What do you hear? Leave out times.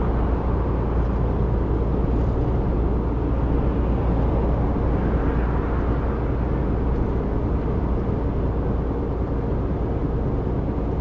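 Lorry driving along: steady engine and road noise at an even level, with no sudden events.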